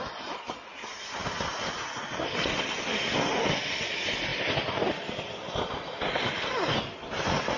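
Gutter vacuum pulling wet leaves and debris up through its pole nozzle: a steady rush of suction with debris rattling and clattering through the pipe.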